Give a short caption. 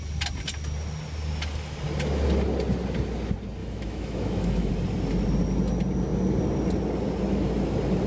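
Dash 8 Q300 turboprop engines and propellers heard from inside the cockpit during touchdown and landing rollout.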